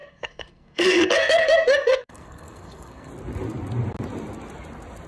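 A person's loud, startled yelps and laughter in quick bursts, then a longer shriek, all very loud. About two seconds in it cuts off suddenly to a steady hiss of outdoor background noise.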